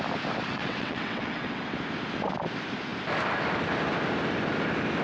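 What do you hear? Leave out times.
Outdoor ambience: a steady haze of wind and distant traffic noise.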